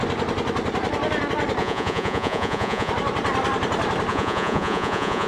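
Engine-driven oil expeller of a village oil mill running steadily, with a fast, even chugging beat and a low hum.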